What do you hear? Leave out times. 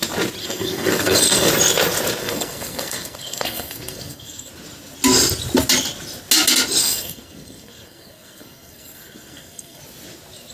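Steel milk cans, a lid and a dipper knocking and clinking as they are handled.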